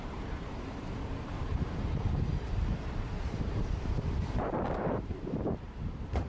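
City street traffic: a steady rumble of cars, with a short rushing noise about four and a half seconds in and a couple of sharp knocks near the end.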